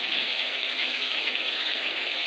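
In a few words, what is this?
rain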